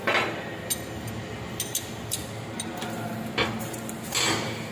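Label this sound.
metal tools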